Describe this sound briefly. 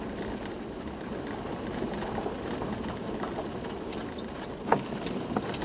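Toyota Land Cruiser 120 on the move, heard from inside the cabin: steady road and engine noise with sharp knocks and rattles scattered through it.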